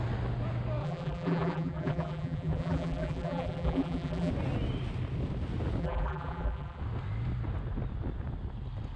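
Motorcycle engine running at a steady road speed, a constant low hum under heavy wind rush buffeting the rider's camera microphone.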